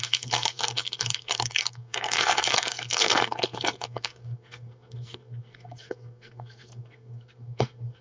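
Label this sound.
card pack wrapper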